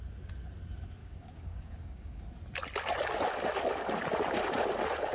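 Water splashing and trickling as a muddy toy truck is washed by hand in a basin of water, starting suddenly about halfway through.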